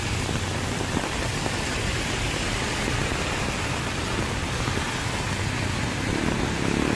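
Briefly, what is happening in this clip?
Heavy rain falling steadily, with the swelling hiss of vehicles passing on the wet highway a couple of times.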